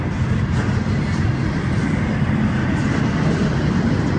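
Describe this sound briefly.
Double-stack intermodal train's loaded well cars rolling steadily past: a continuous rumble and clatter of steel wheels on rail.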